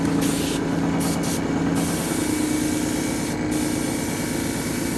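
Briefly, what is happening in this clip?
Air compressor running with a steady hum while a Badger 350 single-action airbrush hisses in short spurts as its trigger is pressed and released, spraying aquatint resist.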